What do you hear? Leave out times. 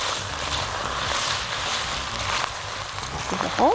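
Small pasta and chunks of sausage sizzling as they brown in a pot on the hob, stirred now and then: a steady sizzle with a few light clicks of the utensil against the pot.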